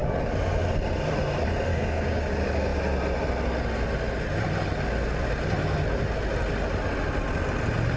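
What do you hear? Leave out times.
2016 Yamaha YZF-R1M's crossplane inline-four engine running while riding, under steady wind and road noise, its pitch rising and falling gently with the throttle.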